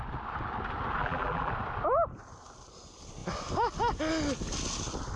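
Mountain bike rolling fast over a wet gravel trail: tyre rumble and wind buffeting the microphone. The noise dips for about a second midway, and short rising-and-falling calls cut through, one around two seconds in and three close together around three and a half seconds in, the last one lower.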